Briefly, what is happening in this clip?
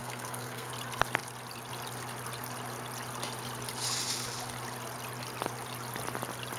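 Koi pond water trickling steadily, over a low steady hum.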